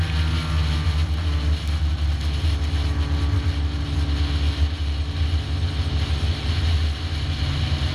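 Stock car's engine running steadily at racing speed, heard from a camera mounted on the car, with a constant rushing noise over it.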